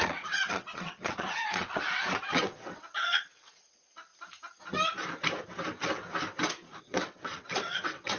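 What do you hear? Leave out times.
A flock of chickens clucking.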